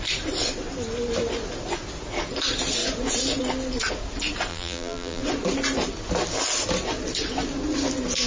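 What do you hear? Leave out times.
Eating by hand from a steel plate: many short, sharp clicks of chewing and lip smacking, and fingers mixing rice on the plate, with short low hums here and there.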